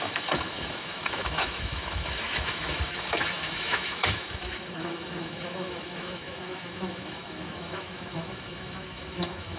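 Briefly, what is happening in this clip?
Flying insects buzzing around, their drone wavering as they come and go, with sharp knocks and clicks from camp gear being packed.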